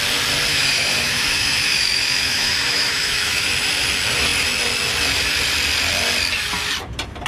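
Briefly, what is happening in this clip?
Handheld power tool running at a steady speed with a constant whine.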